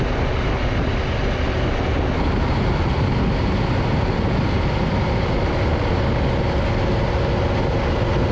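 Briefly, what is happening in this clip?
Honda Africa Twin motorcycle engine running steadily.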